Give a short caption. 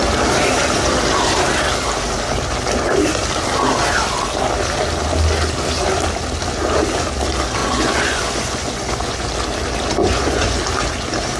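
Lamb karahi frying in a silver karahi, a steady sizzle, with a few short clinks of a utensil against the pan.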